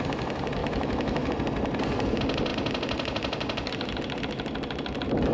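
Abstract noise soundtrack: a dense, rapid crackle of clicks over a low rumble, with a pulsing high buzz from about two and a half to four and a half seconds in and a louder surge near the end.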